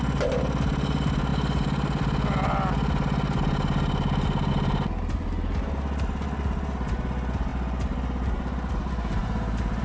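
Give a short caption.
Gas engine of a portable bandsaw sawmill running steadily at the log.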